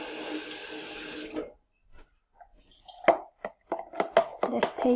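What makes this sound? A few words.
juicer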